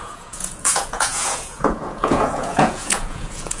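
Handling noise from hands moving a part-assembled Dyson V6 battery pack and an insulation strip: scattered light clicks, taps and rustles, with a sharper click near the end.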